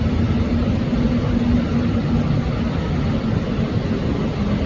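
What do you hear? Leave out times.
Steady low rumbling background noise outdoors.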